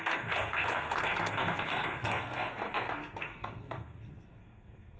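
Audience applauding, the clapping thinning out and fading away about four seconds in.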